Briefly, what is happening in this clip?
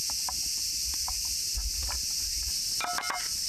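A dense, steady chorus of summer cicadas, a loud high-pitched buzz that never lets up. A few light knocks and clicks come through under it.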